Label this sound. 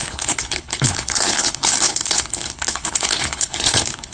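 foil wrapper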